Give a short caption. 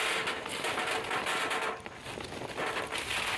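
Charcoal briquettes poured from a paper bag onto the metal wire grate of a folding fire-pit grill, clattering in three bursts.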